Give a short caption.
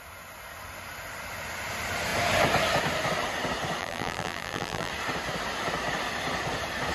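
Freight train of tank wagons passing close, its wheels running on the rails with a steady high-pitched ring.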